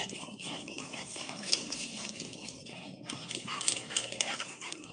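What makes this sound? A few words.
dog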